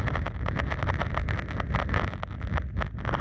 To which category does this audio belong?
Sound effects > Other